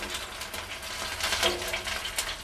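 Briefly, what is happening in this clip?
Lote fish (Bombay duck) chops frying in shallow oil in a pan, the oil sizzling steadily with frequent small crackles.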